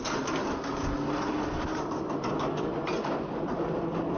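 An e-bike's fat tyres rolling over a metal grating bridge deck: a continuous rattle and clatter broken by sharp knocks at irregular intervals.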